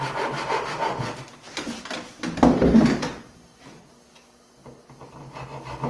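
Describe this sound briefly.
Japanese-style pull saw cutting the pins of a half-blind dovetail in a hardwood drawer front.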